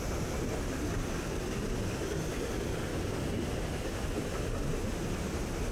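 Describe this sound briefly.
Sternwheeler paddlewheel churning and splashing through river water: a steady rushing wash with a constant hiss above it.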